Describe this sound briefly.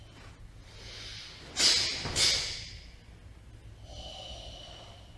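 A karateka's sharp, forceful breathing through a kata.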